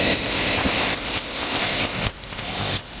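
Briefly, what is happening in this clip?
An engine idling steadily over a steady hiss of rain.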